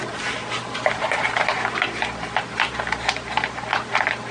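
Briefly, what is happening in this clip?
Irregular light plastic clicks and taps as the switch and control sticks of an Air Hogs infrared toy transmitter are worked by hand, over a faint steady hum.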